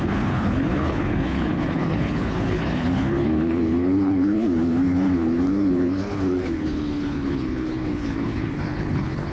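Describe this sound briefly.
KTM 250 SX-F single-cylinder four-stroke motocross engine heard from on board under race throttle, its pitch rising and falling over and over as the rider opens and shuts the throttle and shifts.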